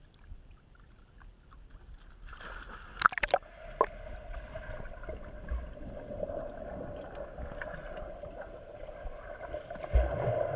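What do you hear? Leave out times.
A dog swimming in a pool, heard through a camera's waterproof underwater housing: muffled splashing and gurgling with a few louder splashes.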